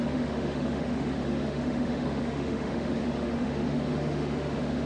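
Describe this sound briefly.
TYM T474 compact tractor's diesel engine running steadily.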